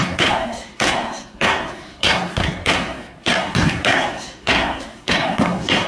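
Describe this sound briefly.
Metal taps of tap shoes on a studio floor.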